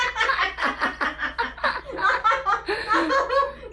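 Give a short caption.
Hearty laughter in two long bouts of rapid ha-ha pulses.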